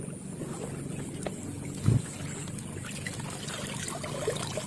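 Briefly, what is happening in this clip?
Water sloshing and trickling as a hand scoop net is swept through shallow water among floating plants and lifted out, water streaming from the mesh and weeds.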